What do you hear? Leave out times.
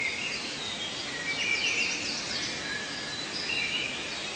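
A chorus of many birds chirping and singing at once: short, quick calls and sweeping notes overlapping without a break, over a faint background hiss of forest ambience.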